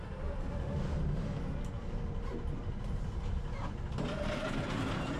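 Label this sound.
rumble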